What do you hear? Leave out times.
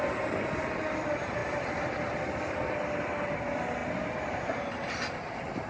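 ROPA self-propelled sugar beet harvester running as it lifts beet: a steady machinery drone with a strong, even whine.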